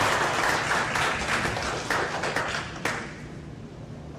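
Audience applause, many hands clapping, dying away about three seconds in, with one sharp tap as it ends.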